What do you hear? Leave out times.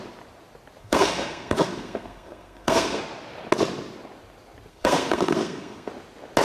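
Aerial shells from a consumer firework cake bursting overhead.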